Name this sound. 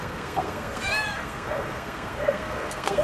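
cat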